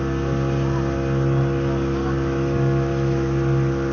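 Motorboat engine running at a steady cruising speed, an even drone that holds its pitch, over the rushing hiss of the churning wake.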